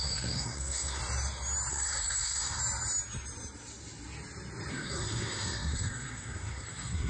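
Turbine of a BVM 1/5-scale F-16 model jet whining as the jet touches down and rolls out on grass. The high whine rises in pitch, then falls away, and the sound drops off after about five seconds as the jet slows.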